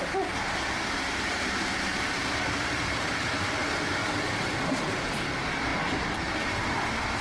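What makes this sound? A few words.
train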